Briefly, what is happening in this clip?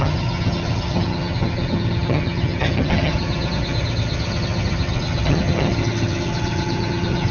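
Hitachi EX100-3 hydraulic excavator's diesel engine running steadily as the machine works its way down off a lowbed trailer. Sharp metal clanks and knocks come at intervals over the engine.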